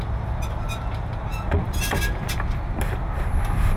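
Two sharp vinyl knocks close together about two seconds in as a vinyl gate upright is pushed onto the rail ends, over a steady low rumble.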